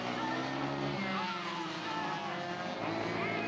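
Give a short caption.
Several small two-stroke minimoto racing engines revving hard together, a high buzzing pack whose pitch falls and rises again as the bikes go through a corner.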